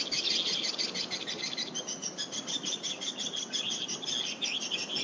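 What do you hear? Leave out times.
A dense, continuous chorus of swiftlets twittering, many rapid chirps overlapping.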